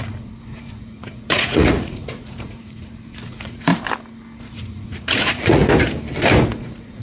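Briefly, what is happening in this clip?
Soil dropped into the bed of a homemade 1/8-scale RC dump truck in four separate loads, each a sudden thud with scattering dirt.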